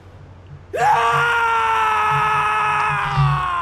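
A long anguished scream starts suddenly about a second in, rising briefly, then held for about three seconds while slowly sinking in pitch.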